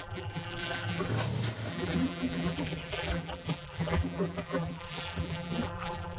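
Clipper box and its packaging being opened and handled: irregular rubbing, scraping and light clicks and knocks, over a steady low hum.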